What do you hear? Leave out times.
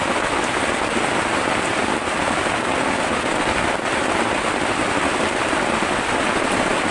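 Steady heavy rain falling on the flysheet tarp overhead and the rainforest around it.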